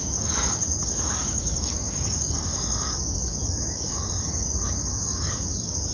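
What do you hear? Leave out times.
Crickets chirring in a steady high-pitched drone over a low background rumble.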